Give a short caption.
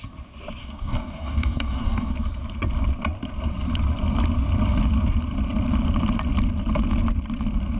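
Wind buffeting an action camera's microphone and the rumble of a mountain bike rolling over a dirt trail, with frequent sharp clicks and knocks from bumps.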